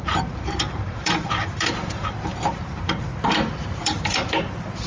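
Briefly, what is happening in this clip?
Irregular small metallic clicks and taps from a gloved hand working the turbo oil drain tube and its fittings, over a low steady hum.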